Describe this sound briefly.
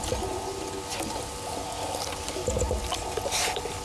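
Vervet monkeys moving through dry leaf litter and fallen branches.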